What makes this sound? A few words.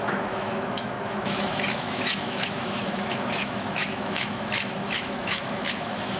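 pepper mill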